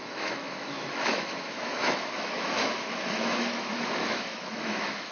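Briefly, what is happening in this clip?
Mercury 30 hp outboard on a Craig Cat catamaran running at speed, growing louder as the boat approaches.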